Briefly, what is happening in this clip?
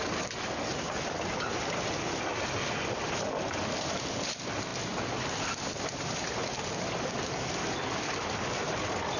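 Small narrow-gauge sugar-mill steam locomotive drawing a train of loaded cane wagons slowly past.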